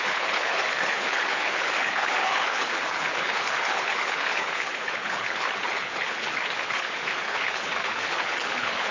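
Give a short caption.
Opera-house audience applauding at a curtain call, with voices shouting through the clapping.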